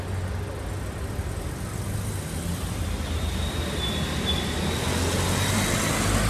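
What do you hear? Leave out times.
City street traffic at a busy intersection: cars and a bus driving through, a steady low engine rumble with tyre noise.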